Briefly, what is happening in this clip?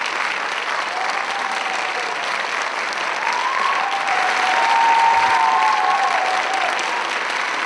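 Audience applauding steadily, with short cheers rising above the clapping several times.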